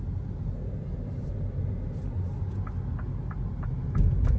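Road and tyre rumble inside the cabin of a Mini Cooper SE electric hatchback as it accelerates gently, with no engine note. A light, rapid ticking comes in about three seconds in, and a louder low thump follows a little after four seconds.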